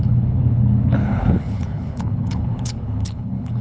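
A motor vehicle's engine running nearby as a steady low rumble, growing quieter about one and a half seconds in, with a few light clicks near the end.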